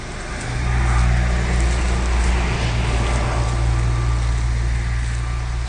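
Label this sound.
car engine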